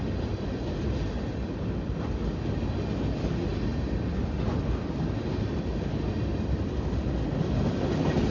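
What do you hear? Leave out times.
Empty wind-turbine flatcars of a CN freight train rolling past, a steady rumble and rattle of wheels on rail with scattered clicks.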